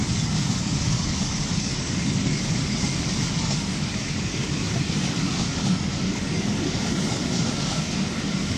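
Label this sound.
diesel locomotive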